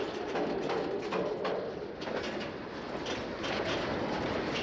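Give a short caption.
Indian freight train running through, its wheels clattering over the rail joints in a loud, steady rumble.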